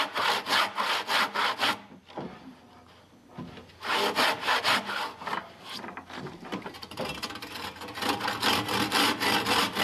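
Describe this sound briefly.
Handsaw cutting into a peeled round log in quick, even back-and-forth strokes, making the saw cuts for a round-log corner notch.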